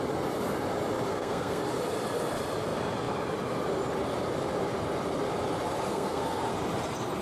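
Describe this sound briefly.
Electric locomotive hauling a long train of tank wagons past at speed, with the steady noise of the wagons' wheels running on the rails.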